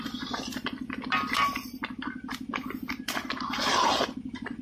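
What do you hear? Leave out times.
Hands mixing flour by hand in an earthenware pot, with scattered soft clicks and a few light metallic clinks of a bangle knocking against the pot, over a steady low hum.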